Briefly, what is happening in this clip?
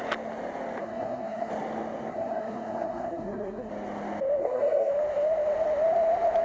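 Off-road 4x4 SUV engines revving hard under load while ploughing through deep mud and water, in several clips cut together.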